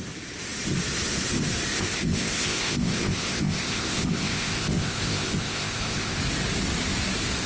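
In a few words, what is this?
steam train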